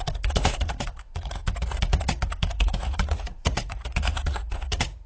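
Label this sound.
clicking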